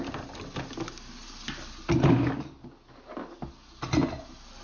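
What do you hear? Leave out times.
Kitchen faucet running water into a stainless steel sink, a steady rush of water.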